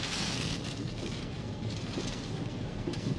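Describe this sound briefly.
Hurricane-force wind and driving rain of a Category 4 hurricane.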